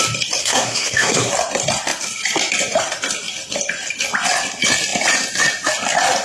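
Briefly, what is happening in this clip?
A utensil stirring salt into water in a container, with light, irregular clinks and scrapes against its sides, as the salt dissolves for pizza dough.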